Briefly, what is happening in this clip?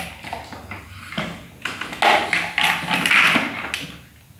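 Large plastic toy building blocks knocking and clattering on a tiled floor as the plastic bucket of a ride-on toy excavator pushes and drops them. The knocks come irregularly, a few at a time.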